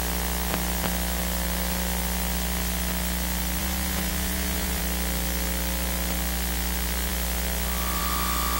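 Steady electrical hum and hiss from VHS tape playback over the blank stretch before the programme starts. There are two faint clicks about half a second in, and a faint steady high tone joins near the end.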